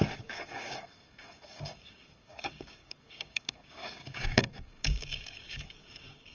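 Irregular muffled knocks and thumps picked up underwater by a GoPro in its waterproof housing beneath river ice. There is a sharp knock just after the start, scattered clicks in the middle, and a louder cluster of knocks about four and a half to five seconds in.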